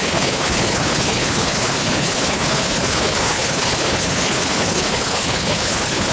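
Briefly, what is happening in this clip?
Large cascading waterfall: water rushing and crashing into the pool below in a loud, steady roar.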